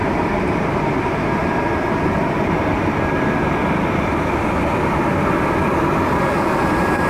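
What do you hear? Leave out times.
Electric inflatable blower running steadily, a continuous fan hum as it inflates the inflatable slide through its fill tube.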